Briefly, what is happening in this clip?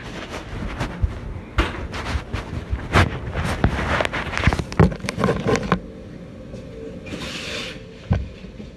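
Handling noise of a phone being carried.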